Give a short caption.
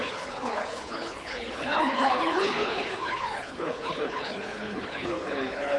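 A man speaking into a hand-held microphone, with chatter in the background.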